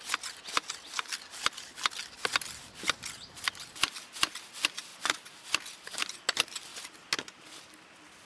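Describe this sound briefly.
Long-handled garden shears snipping grass: many sharp blade snips in quick succession as the blades close again and again on the grass.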